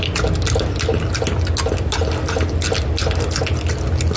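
Miniature schnauzer eating soft homemade dog food from a stainless steel bowl: quick irregular chewing and smacking clicks, several a second, over a low steady hum.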